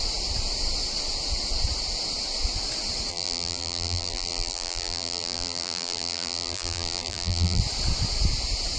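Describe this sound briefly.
Steady, high-pitched drone of a cicada chorus.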